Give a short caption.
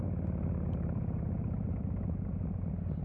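Harley-Davidson Fatboy S's Screamin' Eagle Twin Cam 110 V-twin running through a Kesstech valved exhaust.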